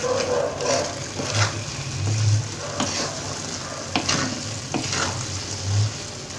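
A spatula stirring and scraping carrot halwa in a kadhai as it fries in desi ghee, with a faint sizzle. A few light clicks as the spatula catches the pan.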